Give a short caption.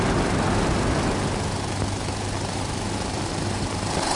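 A film projector running with a steady mechanical sound.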